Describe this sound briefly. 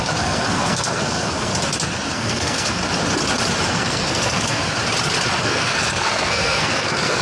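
Steady running noise of 15-inch-gauge Romney, Hythe and Dymchurch Railway trains at speed, heard from an open coach with another train running alongside on the parallel track: a rumble and rattle of wheels on rail with light clicks.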